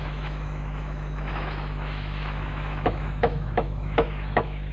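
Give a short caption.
Steady hiss with irregular scraping over a low hum.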